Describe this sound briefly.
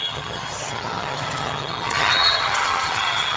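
Echoing din of a large indoor volleyball hall: steady chatter of spectators and players, with volleyballs being struck and bouncing several times and short high squeaks scattered throughout.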